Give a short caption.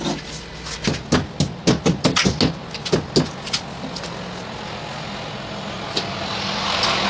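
Semi truck's diesel engine idling.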